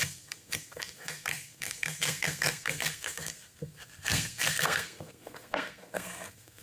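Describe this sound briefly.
Chef's knife chopping a raw sweet potato into cubes on a plastic cutting board.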